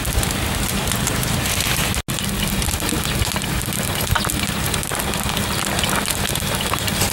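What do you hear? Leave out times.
Charcoal fire crackling and popping under a whole pig roasting on a spit, with irregular sharp pops throughout.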